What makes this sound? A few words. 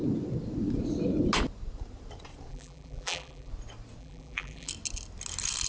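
coffee grinder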